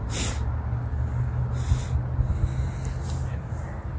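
Steady low wind rumble on the microphone, with three short breathy hisses of a person breathing close to it.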